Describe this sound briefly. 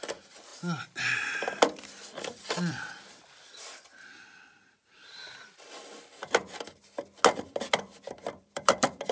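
Irregular small knocks, clicks and scraping of metal parts as a snowmobile starter motor is worked at by hand to free it from a tight engine bay, the motor and fingers bumping and rubbing against the engine casing.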